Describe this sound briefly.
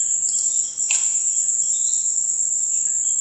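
A cricket trilling steadily at a high pitch.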